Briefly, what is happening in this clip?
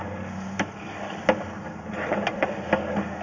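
Sewer inspection camera's push rod being fed into a PVC sewer line: irregular clicks and knocks over a steady low hum.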